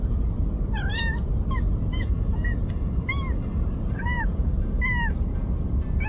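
A cat mewing in a run of about eight short, high-pitched mews, one every half second to a second, over a steady low background rumble.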